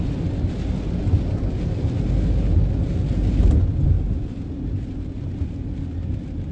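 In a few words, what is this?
road noise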